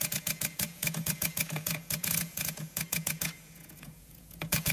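Typewriter keys striking the paper in a quick run of sharp clicks, about seven a second, over a faint low hum. The typing pauses about three and a half seconds in, and a few more strokes come near the end.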